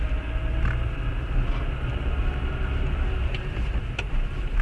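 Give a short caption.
Steady low rumble of a car's engine and road noise heard from inside the cabin through a dash camera's microphone.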